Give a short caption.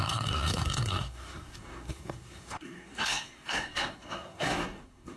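A sleeping man snoring.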